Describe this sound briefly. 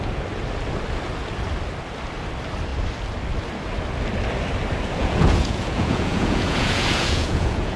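Small sea waves washing and swirling against a rocky shore, in steady surges, with wind rumbling on the microphone.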